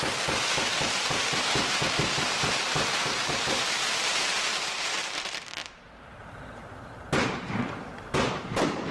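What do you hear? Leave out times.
Gemstone 'Here We Go' firework barrage cake firing.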